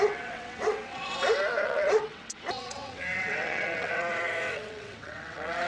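Sheep bleating, several overlapping calls, with one long drawn-out bleat partway through and a couple of sharp clicks about two and a half seconds in.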